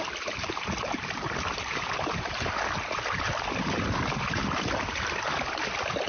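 Several dogs' paws splashing through shallow water, a busy run of small quick splashes that grows louder about three and a half seconds in.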